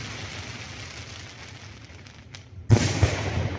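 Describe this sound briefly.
Aerial firework shells (spherical shells) bursting overhead.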